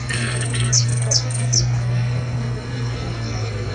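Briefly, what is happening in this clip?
A saffron finch (jilguero) singing its 'repique'.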